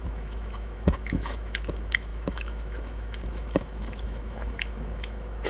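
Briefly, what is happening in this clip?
Hand mixing rice and chicken curry on a stainless steel plate, with wet squishing and scattered sharp clicks of fingers on the metal, along with chewing sounds.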